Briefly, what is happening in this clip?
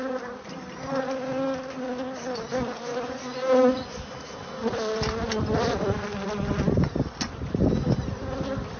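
Honeybees buzzing in numbers around open hives, a steady wavering hum.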